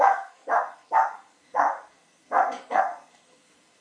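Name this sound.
dog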